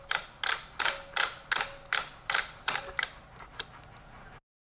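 Teletype encoder mechanism clicking as its lever is worked by finger: a sharp click about every third of a second, the last few fainter and further apart, then the sound cuts off abruptly. The mechanism is moving freely, with its contacts freshly cleaned and oiled, and the encoder seems to work fine.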